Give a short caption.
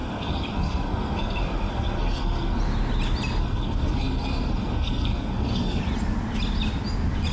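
Birds chirping over a low steady outdoor rumble.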